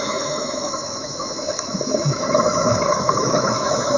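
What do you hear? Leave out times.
Underwater bubbling and rushing from a scuba diver's exhaled bubbles and regulator, heard through the water as a continuous noise that swells and eases in surges.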